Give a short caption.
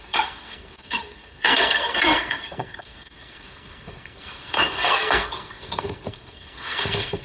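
Caraway ceramic-coated pots and pans being stacked and set into their rack: irregular clanks and clatters of cookware knocking together, several with a brief metallic ring.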